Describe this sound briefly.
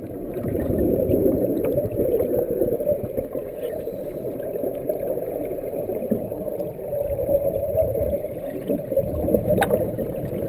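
Muffled underwater wash and rumble with the bubbling of scuba divers' exhaled air rising from their regulators, surging and easing.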